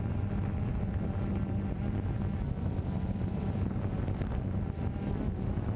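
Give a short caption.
DJI Phantom 2 quadcopter's electric motors and propellers buzzing in flight, heard from the camera carried on the drone, the pitch wavering as the motors speed up and slow down to hold it steady. Wind rushes over the microphone throughout.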